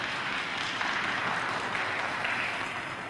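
Spectators applauding in an ice rink, swelling for about three seconds and tapering off near the end.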